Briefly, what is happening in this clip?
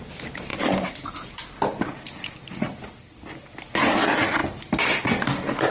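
A cardboard shipping box being handled and cut open with a utility knife.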